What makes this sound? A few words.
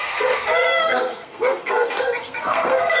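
chicken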